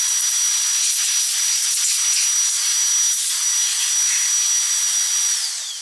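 Shop vacuum running, a steady high whine over rushing air as its nozzle works over the engine. It is switched off near the end, and the whine falls as the motor spins down.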